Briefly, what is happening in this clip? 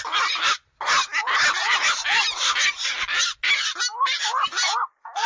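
Black-crowned night herons calling.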